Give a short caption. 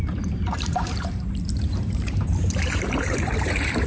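A paddled 14-foot metal john boat on the water.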